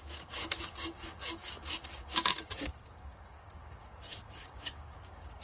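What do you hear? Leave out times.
Bow saw cutting through a fallen log.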